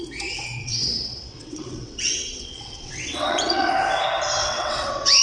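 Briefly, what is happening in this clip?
Caged canaries chirping and calling in many short, sharp chirps and quick downward-sliding notes.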